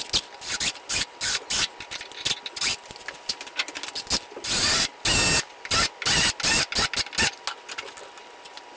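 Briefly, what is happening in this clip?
Hand-tool handling at a wooden workbench: many short clicks and scrapes as drill bits, tools and a steel saw plate are picked up and set down.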